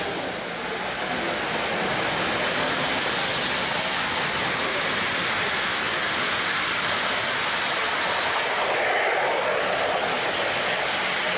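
Three-rail O-gauge model trains running on the track, with cars rolling close past and a steady noise of wheels on the rails.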